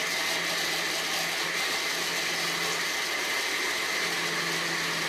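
Countertop blender running steadily, puréeing papaya pulp into juice: an even motor hum with a whine over it.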